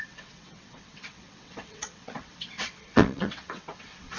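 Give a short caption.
Kitchenware being handled: a few scattered knocks and clinks.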